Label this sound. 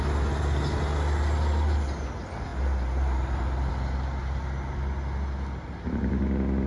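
truck engine brake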